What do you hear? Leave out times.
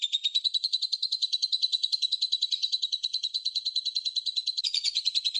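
Eurasian tree sparrows chattering fast and without pause in a fight, as a loud, dense stream of high chirps.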